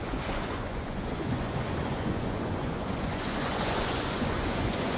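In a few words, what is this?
ocean surf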